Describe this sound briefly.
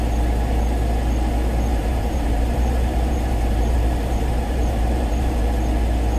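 A steady low hum of background room noise.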